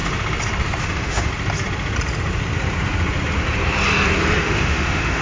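Steady low rumble of a vehicle engine running in the background, with a few faint light ticks as a plastic oil-filter housing cap is unscrewed by hand.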